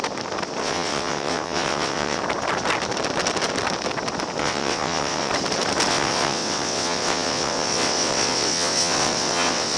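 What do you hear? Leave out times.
Wind rushing past an open window of a moving passenger train, mixed with the running noise of the coaches rolling over the rails.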